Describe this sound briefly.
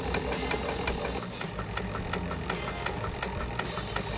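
Small steam engine running fast on steam from the boiler, beating rapidly and evenly.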